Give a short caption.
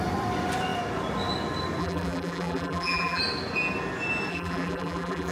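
London Underground tube train running with a steady rumble.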